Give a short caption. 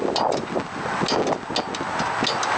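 Socket ratchet wrench clicking in short irregular runs while a stuck bolt on the tractor's plow mount is worked loose, with wind noise on the microphone rising and falling.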